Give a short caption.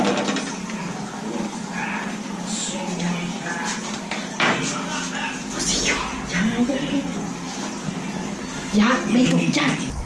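Kitchen clatter of dishes and cooking utensils.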